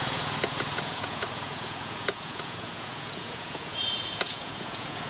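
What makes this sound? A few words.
ambient noise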